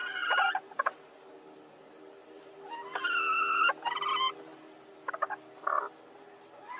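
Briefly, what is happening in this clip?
Two laying hens squabbling over one straw nest box: a string of short, repeated hen calls.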